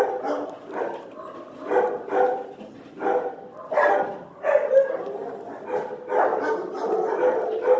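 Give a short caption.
Shelter dogs barking and yipping almost without pause, many barks overlapping.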